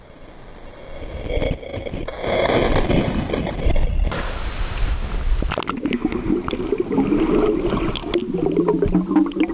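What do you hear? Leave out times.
Water gurgling and sloshing around a camera microphone carried underwater, muffled, with many sharp knocks and rumbles.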